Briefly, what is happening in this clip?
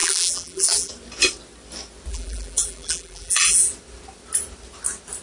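Close-miked eating sounds: a string of short, crisp crackles and clicks from a lettuce leaf being torn and crunched and from a spoon and fork working through sauce on a plate.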